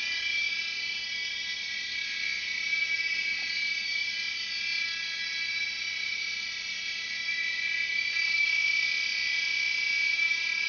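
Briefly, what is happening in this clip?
Toy helicopter's small electric motor and rotor whirring in a steady high whine.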